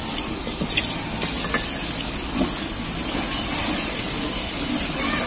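A ladle stirring masala in a large aluminium pot, with a few light clicks and scrapes over a faint steady hiss.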